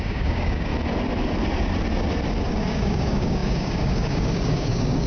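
Boeing 747-400's four Rolls-Royce RB211 turbofans at takeoff thrust during the initial climb, a loud, steady jet noise close overhead. A high whine grows stronger near the end.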